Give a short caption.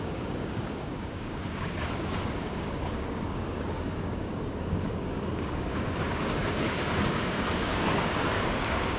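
Surf.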